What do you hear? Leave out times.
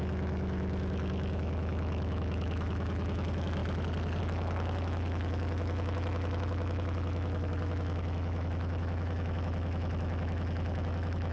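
A 2008 Ford Mustang GT's 4.6-litre V8 idling, its exhaust heard up close and loud.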